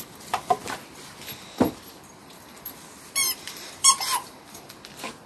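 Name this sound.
squeaky toy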